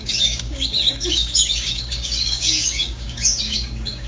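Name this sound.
parrot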